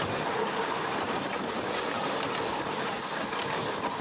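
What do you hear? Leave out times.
A 7.25-inch gauge miniature steam train running along its track, heard from aboard a carriage: a steady running noise with many sharp clicks and rattles from the wheels and carriages.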